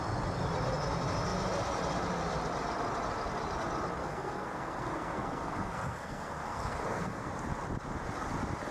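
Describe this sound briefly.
Train running past on the railway line.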